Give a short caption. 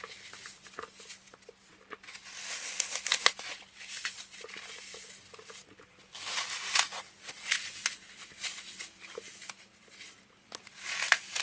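Dry, unsoaked green floral foam being crushed and broken apart by hand, crumbling with crunchy crackles in irregular bursts, some pieces coated in cleaner paste.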